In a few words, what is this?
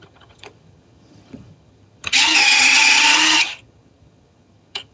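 landing gear retract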